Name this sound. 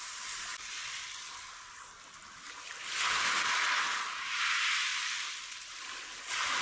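water splashing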